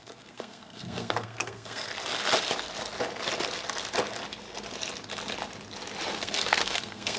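Thin black plastic mailer bag crinkling and rustling as it is cut open and pulled off the packet inside by hand, with many small irregular crackles.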